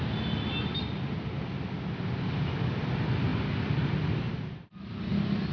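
Busy road traffic crossing a railway level crossing: many motorcycle engines and cars running, with tyre noise. The sound drops out for a moment about four and a half seconds in, then the traffic noise resumes.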